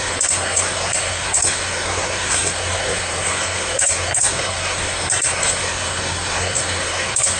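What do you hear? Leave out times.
Computer mouse clicking at irregular intervals, many of the clicks in quick pairs, over a faint steady low hum.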